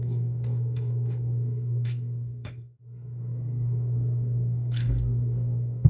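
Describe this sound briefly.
Scattered light clicks and taps of a utensil and a gloved hand against a ceramic plate while shredded dried squid is tossed with mayonnaise, over a steady low electrical hum. The hum and the clicks cut out briefly a few times.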